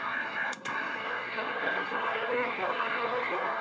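A voice coming in over a Galaxy CB radio on channel 19, thin and garbled over steady static hiss, too distorted to make out. A sharp click with a momentary drop comes just under a second in.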